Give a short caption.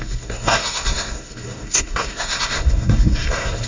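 Sojat goats bleating.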